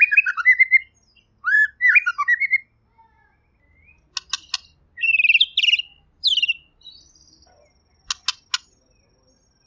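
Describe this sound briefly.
White-rumped shama singing.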